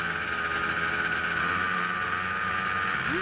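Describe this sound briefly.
Yamaha Banshee's twin-cylinder two-stroke ATV engine racing flat out on a dirt oval. Its pitch climbs, drops sharply and climbs again several times as it shifts up through the gears and backs off for the turn.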